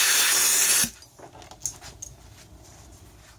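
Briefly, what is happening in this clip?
Compressed air blown through a turbocharger housing to clear out the last of the gunk.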